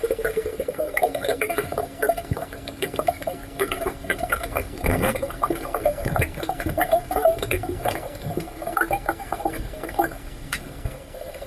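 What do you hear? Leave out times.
Underwater sound heard through a GoPro housing in a swimming pool: air bubbles gurgling and crackling.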